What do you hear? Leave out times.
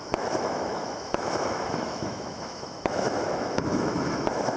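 Consumer fireworks going off.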